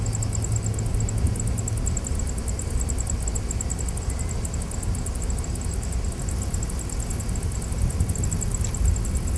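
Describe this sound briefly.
Field ambience: insects chirping in a fast, steady, high-pitched pulsing, over a continuous low rumble.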